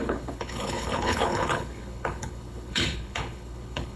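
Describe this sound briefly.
A metal spoon clinks and scrapes against a ceramic bowl and a metal saucepan as matcha paste is scraped out and stirred into hot milk. Sharp clinks come at irregular moments.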